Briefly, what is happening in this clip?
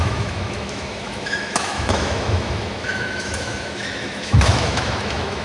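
Badminton singles rally.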